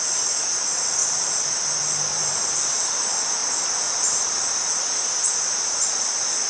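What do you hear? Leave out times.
Chorus of insects singing: a steady, high-pitched trill with a regular pulsing beat.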